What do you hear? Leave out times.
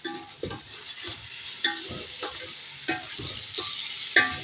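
A slotted spatula stirring chicken, tomatoes and spices in a metal pot.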